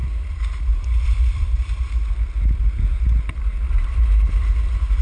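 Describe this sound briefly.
Wind buffeting the microphone of a camera carried down a ski slope, a heavy gusting rumble.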